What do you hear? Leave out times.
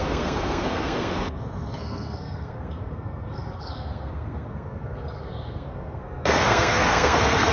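Boise River water rushing over shallow riffles and small rapids.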